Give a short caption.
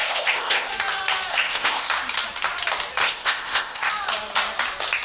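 A small audience clapping steadily, with voices talking underneath.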